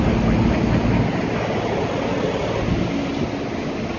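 Outdoor city street noise: a steady, fairly loud rumble of traffic.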